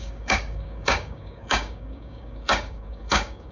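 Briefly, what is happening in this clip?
Sharp metallic knocks of steel paint-pump parts being handled and struck together: three irregular knocks.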